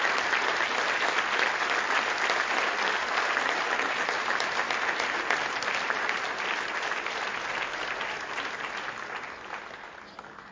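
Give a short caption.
A large theatre audience applauding steadily.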